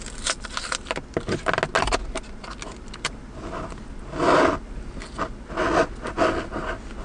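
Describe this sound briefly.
Objects being handled at close range: a long run of irregular clicks, taps and scrapes with some rustling and crinkling.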